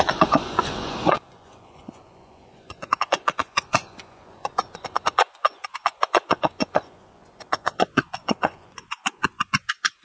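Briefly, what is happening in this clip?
Small hatchet hewing a thin wooden pole on a chopping block: runs of quick, light chopping strokes with short pauses between them, as the pole is shaved down to a lath.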